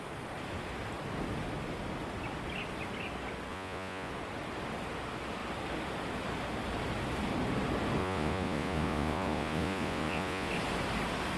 東興, 新社村, Fengbin Township - the waves
Small towns, Traffic Sound, Sound of the waves, Very Hot weather
Zoom H2n MS+XY